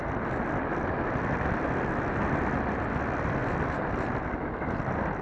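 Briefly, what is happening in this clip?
Steady, loud rushing noise picked up by the onboard camera of a Dynam Hawk Sky RC plane in low flight: airflow over the microphone mixed with the plane's electric motor and propeller.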